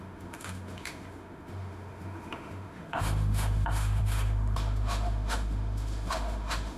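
Chef's knife chopping green onions on a wooden cutting board: quick knife strikes against the wood, about two to three a second, starting about three seconds in.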